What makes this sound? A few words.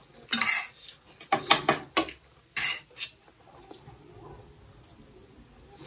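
cutlery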